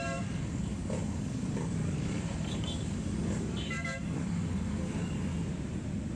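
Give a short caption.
Engines of a motorcycle parade running steadily, with horns honking several times.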